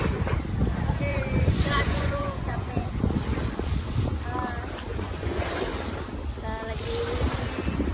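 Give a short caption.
Wind buffeting the microphone, with small waves washing onto a sandy shore.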